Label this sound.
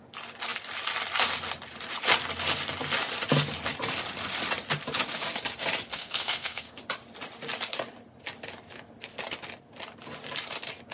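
plastic bag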